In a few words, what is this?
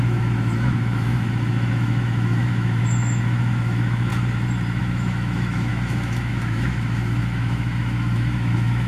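bulldozer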